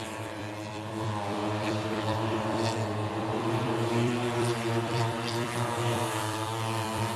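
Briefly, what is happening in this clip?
Engines of several mini speedway motorcycles racing around a dirt oval, their note rising and falling as the riders go through the bends and straights.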